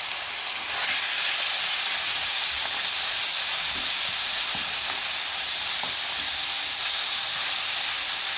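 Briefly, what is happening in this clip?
Chicken fillet pieces sizzling steadily in hot oil in a frying pan, searing on high heat, with light taps and scrapes of a wooden spatula stirring them.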